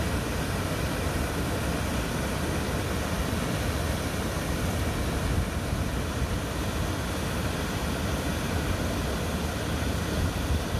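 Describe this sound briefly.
Steady road and engine noise of a Mitsubishi Pajero Full driving at speed on a highway.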